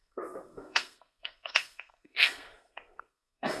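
A wooden hand-screw clamp being adjusted by hand: a few short creaks, clicks and rustles as its two threaded handles are turned.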